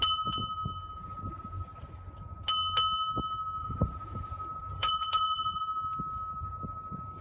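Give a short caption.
A small brass hand bell rung for the Final Change of Watch in a burial at sea.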